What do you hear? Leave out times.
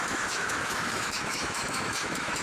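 Steady road noise of riding a bicycle along a busy road with traffic, with a fast, irregular rattling running through it.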